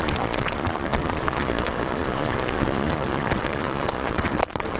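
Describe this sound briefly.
Steady heavy rain, with many sharp drop ticks close to the microphone.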